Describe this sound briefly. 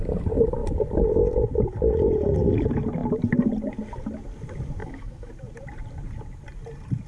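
Underwater sound picked up by a submerged camera.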